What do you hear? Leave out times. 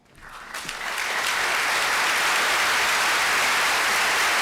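Theatre audience applauding.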